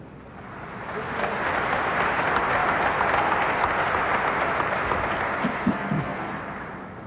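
Audience applauding, building up about half a second in and dying away near the end.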